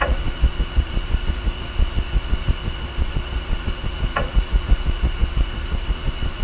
Sound effects > Objects / House appliances
A stereo pair of DIY piezo contact mics taped to the top of the kettle, on a gas stove. Zoom H1.